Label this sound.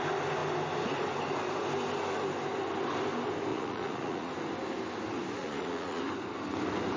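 race car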